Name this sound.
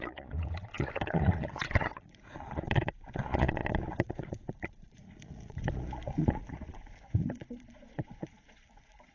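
water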